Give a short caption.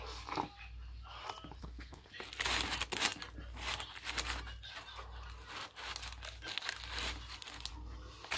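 Close-up eating sounds: chewing a breakfast sandwich on an English muffin, mixed with the crinkle and tear of its paper wrapper, in irregular crackly bursts.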